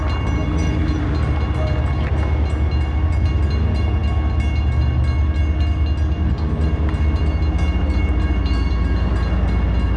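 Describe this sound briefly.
Railroad crossing bell ringing steadily over a low rumble while the gates are down.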